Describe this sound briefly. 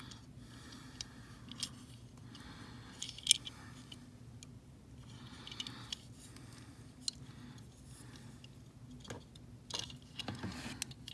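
Hands handling a small die-cast metal toy car and a plastic storage case. Faint, sparse clicks and light rubbing come first.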